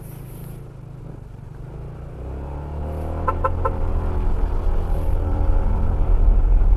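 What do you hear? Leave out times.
A Yamaha NMAX's single-cylinder scooter engine running low at a crawl in traffic.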